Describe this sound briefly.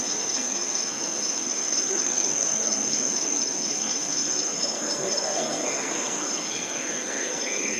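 Steady high-pitched insect trilling.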